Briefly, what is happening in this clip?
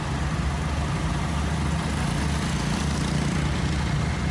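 Steady low hum of a vehicle's engine and road noise, heard from inside a car driving along a road.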